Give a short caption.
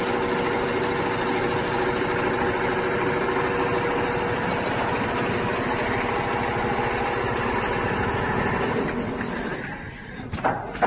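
Double-head automatic CNC sewing machine for heavy materials running, a steady mechanical hum with a high whine and several steady tones.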